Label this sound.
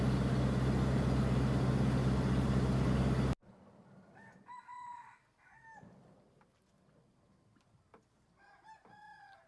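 rooster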